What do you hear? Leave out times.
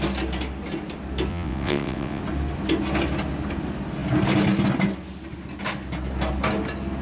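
New Holland backhoe loader's diesel engine running steadily under load while its bucket scrapes and knocks through broken concrete and soil, with repeated clattering of rubble.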